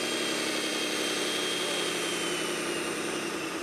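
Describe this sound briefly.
Radio-controlled scale wheel loader at work.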